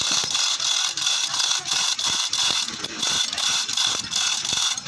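Manual chain hoist being hauled up by its hand chain, with the chain rattling and clinking and the hoist ratcheting in quick, repeated strokes as it lifts a heavy stack of truck leaf springs.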